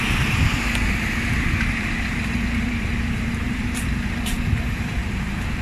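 Street traffic noise: a motor vehicle's engine running with a steady low hum, and two faint ticks about four seconds in.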